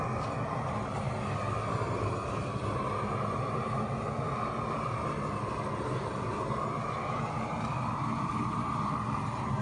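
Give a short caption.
Propane roofing torch burning steadily: a loud, continuous rushing of the flame.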